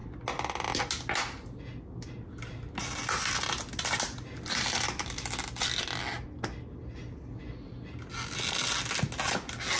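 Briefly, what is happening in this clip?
Thin plastic water bottle crinkling and crackling as it is squeezed and released again and again, used to suck egg yolks out of the whites. The crinkling comes on and off in clusters with short quiet spells between.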